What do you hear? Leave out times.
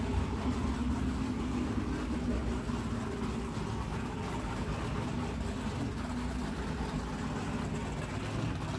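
Big Thunder Marine race boat's high-performance engine with open injector stacks idling, a loud, steady, rhythmic low rumble.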